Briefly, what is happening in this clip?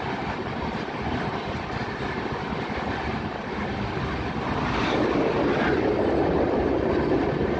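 Express passenger train running at speed, heard from its open coach door: a steady rush of wheel and wind noise.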